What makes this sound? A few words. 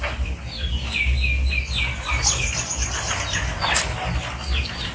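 birds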